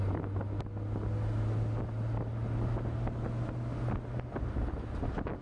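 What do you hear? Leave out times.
1966 Chevrolet pickup truck on the move, heard from the open bed: engine and road rumble with wind buffeting the microphone and frequent knocks and rattles.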